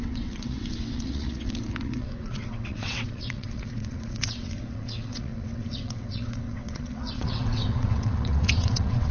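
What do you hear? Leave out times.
Cats licking paste treat from a hand-held tube, small wet clicks and smacks over a steady low hum.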